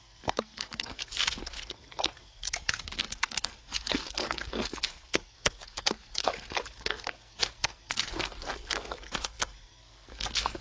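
Wet eating noises from berries being spooned into and mashed inside a CPAP mask: irregular smacks, squishes and splats, several each second, over a low steady hum from the CPAP machine.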